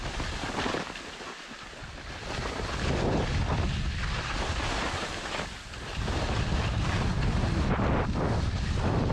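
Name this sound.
wind noise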